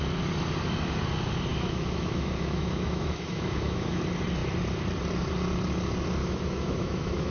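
Motorcycle engine running steadily at an even pitch, with no revving.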